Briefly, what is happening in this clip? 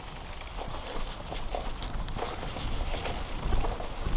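Bike riding down a rough, bumpy track, heard from a camera on its mount: constant rattling and knocking over the ground.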